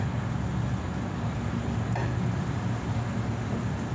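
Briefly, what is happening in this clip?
A frying pan knocking on a gas stove's metal grate as it is shifted to another burner: a few scattered knocks.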